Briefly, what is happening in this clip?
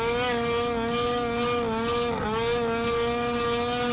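Snowmobile engine held at high, steady revs as the sled skims across open water.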